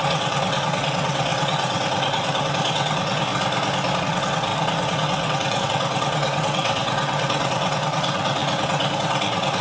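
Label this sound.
motorcycle engine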